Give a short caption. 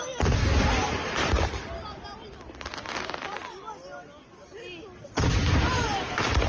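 Aerial firework shells bursting.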